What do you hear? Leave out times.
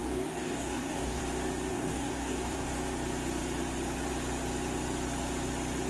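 Portable band sawmill's gasoline engine running at a steady speed while the band blade cuts through a cherry log, sawdust spraying from the cut.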